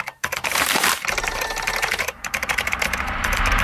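A rapid, irregular run of sharp clicks, like typing, broken off briefly twice. It grows a little louder toward the end.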